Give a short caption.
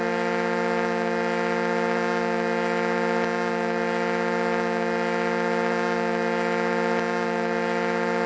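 Foghorn blowing one long, unbroken note, steady in pitch and loudness, low and rich in overtones.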